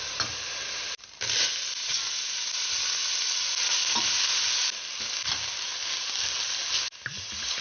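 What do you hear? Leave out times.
Beef goulash ingredients frying in hot oil in a stainless steel pot.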